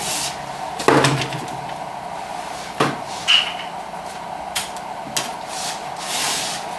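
A boxed whisky bottle is set down on a wooden desk with a sharp thump about a second in. Lighter knocks and small clicks follow, and paper is handled near the end.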